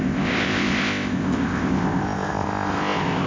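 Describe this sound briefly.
A steady, low engine drone with a pitched hum.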